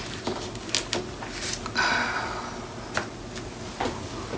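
Paper rustling and sliding as a strip of patterned scrapbook paper is wiggled into a tight slot between layered cardstock, with light taps and clicks of fingers on the paper and one longer sliding rasp about two seconds in.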